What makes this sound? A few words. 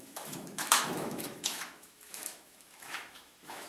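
voices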